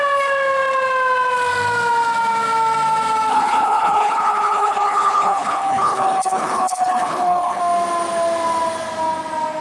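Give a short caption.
Fire truck siren.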